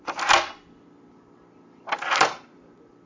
deadbolt;lock
Using a deadbolt.
deadbolt, lock, unlock